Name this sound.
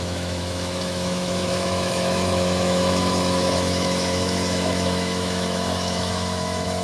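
outboard motor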